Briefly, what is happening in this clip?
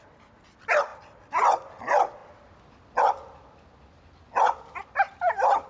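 Medium-sized dog barking repeatedly, in quick runs of two to four sharp barks with short pauses between.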